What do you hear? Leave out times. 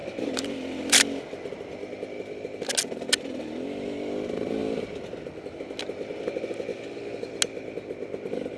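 Off-road motorcycle engine running hard on a trail, its pitch rising and falling continuously as the throttle is worked.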